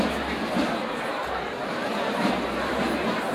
The mass is still excited by some sounds of two canons, the bells of the church are playing a tune, a marching band crosses the square in front of the church.